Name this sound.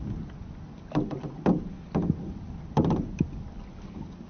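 water splashing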